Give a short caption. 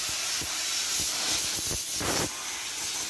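Compressed air blown from an air hose over a car's engine bay to clean it: a loud hiss that swells and fades in uneven surges.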